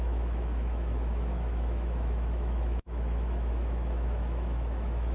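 A steady, loud, deep rumbling drone with a hiss of noise above it. It cuts out for an instant twice, just after the start and again about three seconds later.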